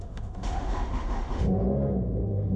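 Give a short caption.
Car keys jangle and rattle at the ignition.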